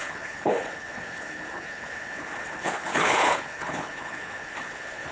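A Great Pyrenees chewing and licking a cardboard milk carton held in its paws: a sharp crackle about half a second in and a louder, longer crunch of the carton around the middle, with quieter rustles between.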